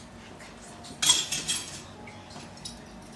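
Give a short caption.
Small drips and clinks of bar work: liquid poured into a metal cocktail shaker tin.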